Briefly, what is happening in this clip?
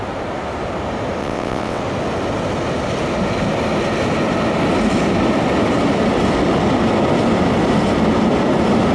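Freight train of tank wagons hauled by an electric locomotive approaching and passing close by.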